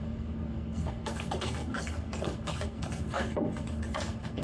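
Deck of tarot cards shuffled by hand: a run of irregular soft clicks and taps, with a few louder snaps a little past the middle.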